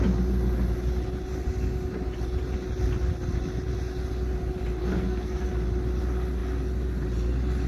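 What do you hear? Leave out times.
Cat 314 excavator working as it clears trees: its diesel engine runs with a steady hum and a steady tone, broken by several sharp cracks and snaps of wood as trees and branches are pushed over and torn out.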